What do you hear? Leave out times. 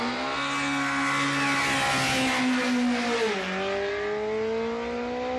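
Matra single-seater racing car engines idling and being blipped, the pitch sweeping up and down again and again.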